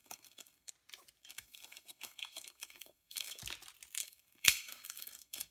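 Clear plastic shrink wrap on a small product box being picked at and peeled off by hand: scattered crinkling and crackling, busier a little past the middle, with one sharp click about two-thirds of the way through.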